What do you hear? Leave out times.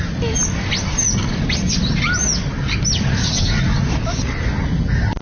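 Birds chirping.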